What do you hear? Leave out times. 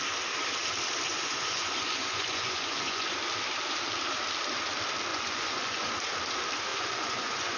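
Heavy monsoon rain pouring steadily onto a garden and paved yard: a dense, even hiss of falling water.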